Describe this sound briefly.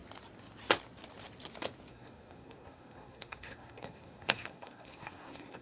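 Trading cards being flipped through and handled, with faint scattered clicks and slides of card stock and a few sharper clicks.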